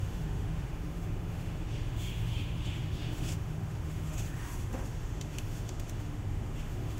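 Mother cat purring steadily while her kittens suckle, with soft clicks from their nursing and a faint high squeak about five seconds in.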